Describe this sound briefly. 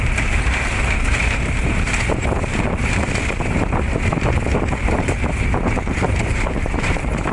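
Road vehicle driving along, heard from inside: a steady rumble of engine and road noise with wind buffeting the microphone and frequent small rattles.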